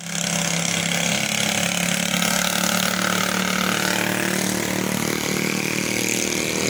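A motor engine running steadily, a low hum that holds one pitch, cutting off abruptly near the end.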